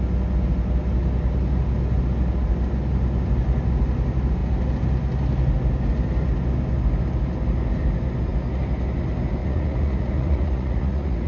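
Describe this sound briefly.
Steady drone of a car driving at highway speed: engine and tyre noise with a heavy low rumble.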